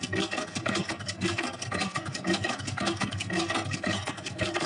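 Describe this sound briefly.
Automatic chain-making machine running at speed, a dense, rapid, even metallic clatter as it bends and forms wire into chain links.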